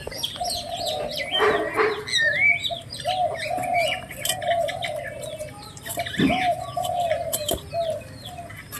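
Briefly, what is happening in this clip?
Several puppies whining and squeaking in runs of short rising-and-falling cries, with higher squeaks over them and a few sharp clicks.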